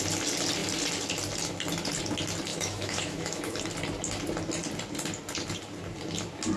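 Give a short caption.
Egg-coated bread slice deep-frying in hot oil in an aluminium kadai.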